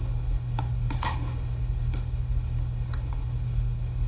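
Computer mouse clicks: a few separate clicks in the first two seconds and a quick double click near the end, over a steady low hum.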